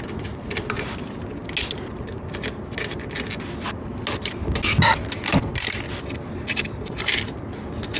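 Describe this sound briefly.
Flywheel bolts being unscrewed by hand and clinking together: irregular sharp metallic clicks and jingles, a few louder clinks among many light ones.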